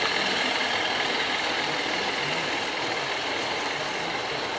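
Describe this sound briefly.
O gauge model train running on a garden railway, its metal wheels giving a steady rolling hiss on the rails that slowly fades as it moves away.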